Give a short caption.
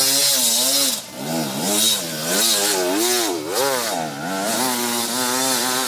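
Dirt bike engine revving up and down as it climbs a steep dirt trail.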